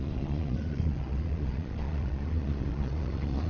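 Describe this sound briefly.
Freight train rolling past, a steady low rumble of wheels and cars.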